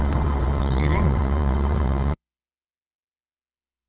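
Massey Ferguson tractor engine idling with a steady low hum, with a few small bird chirps and a brief voice about a second in. The sound cuts off abruptly a little over two seconds in, leaving silence.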